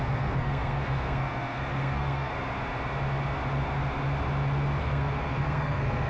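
Quadcopter drone's electric motors and propellers whining steadily, recorded from the drone's own onboard camera, over a loud rushing noise. The whine's pitch dips and climbs again near the end.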